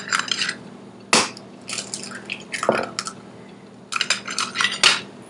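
Raw eggs being cracked against a ceramic casserole dish: several sharp cracks of shell, one every second or so, with lighter clicks of shell between them.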